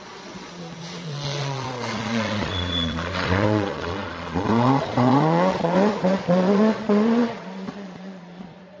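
Rally car engine on a gravel-strewn tarmac stage: the engine note falls as the car slows for a corner, then climbs in a run of quick rising pulls, each dropping back at a gear change, as it accelerates hard away and fades.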